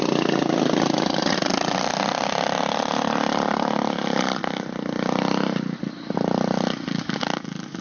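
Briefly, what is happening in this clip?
Several stock riding lawn mowers racing, their small engines running hard together, swelling louder as machines pass close and fading as they pull away down the track.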